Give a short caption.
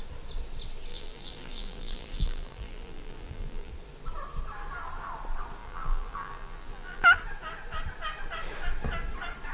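Turkey yelping.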